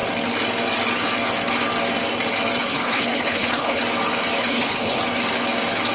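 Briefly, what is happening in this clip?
Metal lathe running steadily, its spindle turning a small metal part while a small boring bar bores out the hole.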